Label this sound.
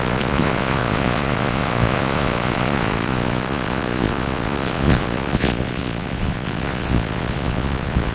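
trail motion noise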